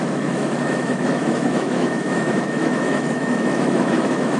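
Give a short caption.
A boat's engine running steadily under way: a constant low drone with a thin steady high whine above it.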